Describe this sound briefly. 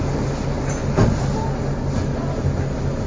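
Ride inside a city bus: a steady low engine and road hum.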